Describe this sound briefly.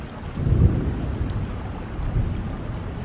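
Thunder rumbling over steady rain.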